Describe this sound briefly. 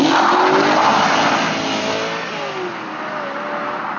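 BMW M3 convertible's V8 pulling away hard.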